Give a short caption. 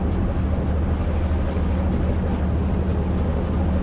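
Tour boat's engine running steadily under way, a low drone heard on board, over a constant rush of wind and water.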